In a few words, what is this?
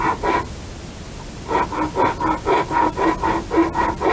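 wood sanding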